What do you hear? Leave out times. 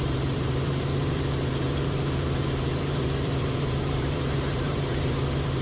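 Robinson R44 helicopter in a climb, heard inside the cabin: a loud, steady drone of its piston engine and main rotor, with a strong low hum.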